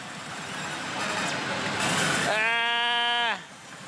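Loud pachislot-hall noise and slot machine sounds, then about two and a half seconds in a man's drawn-out groan, "uuuun…", held for about a second and sagging at the end, as the machine's AT bonus run ends at a total of 124 medals.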